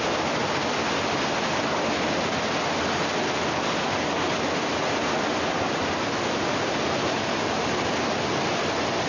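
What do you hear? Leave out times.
Steady, loud rushing of water, an even hiss with no rhythm or pitch.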